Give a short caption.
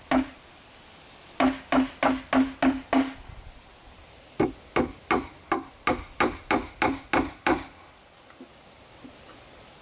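Hammer driving nails into wooden boards.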